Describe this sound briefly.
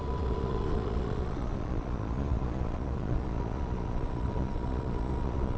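1999 Suzuki Hayabusa's inline-four engine running at a steady cruise on the road, heard from on the bike with a constant rush of road and wind noise. The level stays even, with only slight rises and falls in engine pitch.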